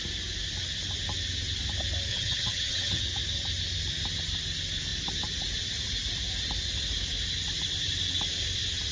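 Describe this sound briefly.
Steady, high-pitched chorus of insects, with a faster even pulsing at the very top of the sound. A low rumble runs underneath.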